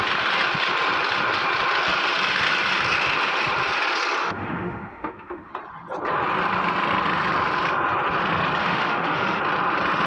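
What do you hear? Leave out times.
Electric scroll saw running, its fine reciprocating blade cutting intricate fretwork through wood, a steady noise.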